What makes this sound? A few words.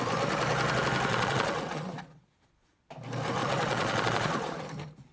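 sewing machine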